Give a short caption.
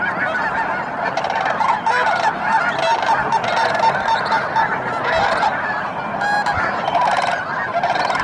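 A large flock of snow geese calling.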